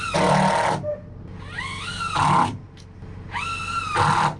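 A dog barking in three long, harsh calls, each starting with a rising pitch.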